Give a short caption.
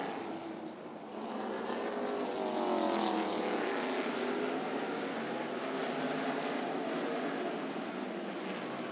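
A pack of NASCAR K&N Pro Series stock cars' V8 engines racing around a short oval, their pitch rising and falling as cars accelerate off the turns and sweep past.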